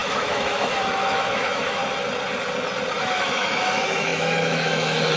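Radio-controlled model construction machines at work, led by a scale hydraulic excavator swinging its boom: a steady mechanical whirr with an engine-like drone. A steady low hum joins about two-thirds of the way in.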